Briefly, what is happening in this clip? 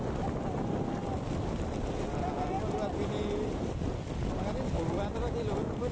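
Wind buffeting the microphone of a moving motorcycle, a steady rush with the bike's engine running underneath.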